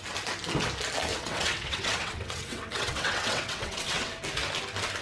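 Crinkling and crackling of clear plastic wrap being peeled and torn off a hard plastic egg-shaped container, with irregular crackles throughout.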